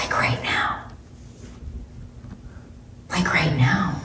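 A woman's voice speaking very quietly, partly whispered, in two short stretches: one at the start and one near the end, with faint room tone between.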